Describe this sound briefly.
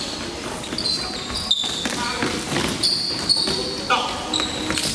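A basketball game on a wooden gym floor: the ball bouncing repeatedly as it is dribbled, with players' voices calling out throughout.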